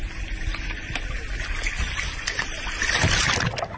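A sea turtle splashes into the sea as it is let go over a boat's side, the splash coming about three seconds in, over a steady low rumble.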